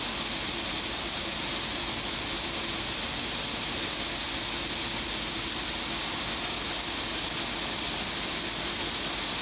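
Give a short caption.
Paddy rice drying and grain-handling machinery running: a steady, even rush of noise with a low steady hum beneath it.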